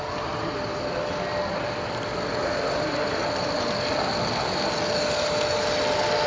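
HO scale diesel locomotives' ESU LokSound 5 sound decoders playing prime-mover sound through small onboard speakers, with a custom GE GEVO engine sound on the lead CP ES44AC. The engine sound is steady and grows gradually louder as the train approaches.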